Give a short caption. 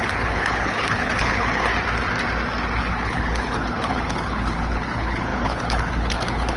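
Model freight train running on its track.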